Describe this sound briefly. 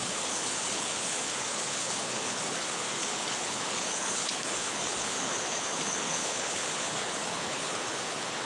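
Shallow river running over a rocky bed: a steady rushing hiss.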